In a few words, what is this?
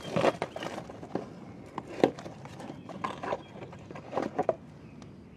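tool handling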